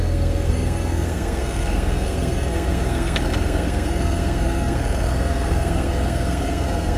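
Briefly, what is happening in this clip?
Trane XV variable-speed air conditioner's outdoor unit running: a steady low hum from the compressor and condenser fan.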